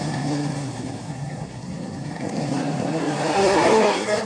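Formula Offroad hill-climb car's engine revving hard under full load as it climbs a steep sand hill, its pitch rising over the last second or so.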